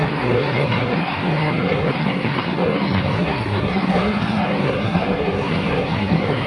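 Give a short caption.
Fuel dispenser pumping petrol through the nozzle into a car's tank: a steady rushing of fuel flow with a low motor hum underneath.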